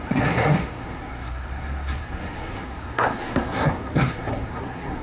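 A steel tubular turbo exhaust manifold being handled and turned over on a workbench: a scraping shuffle in the first second, then several metal knocks and clunks about three to four seconds in.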